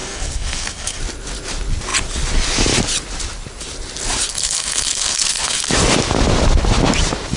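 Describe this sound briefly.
Irregular crunching and scraping of packed snow, mixed with the rustle of winter gloves and clothing, as a tent guy line is pulled taut and staked into a snowbank.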